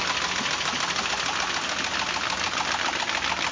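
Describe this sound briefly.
2007 MBO T800 buckle folding machine running with sheets feeding through its fold plates: a loud, steady mechanical clatter with a fast, even rattle.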